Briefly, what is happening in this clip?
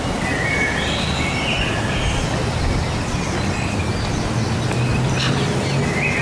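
Outdoor background noise, a steady low rumble.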